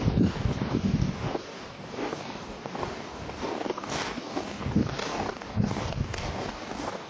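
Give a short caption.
Footsteps of boots fitted with ice cleats crunching irregularly on packed snow, over a steady rush of wind on the microphone.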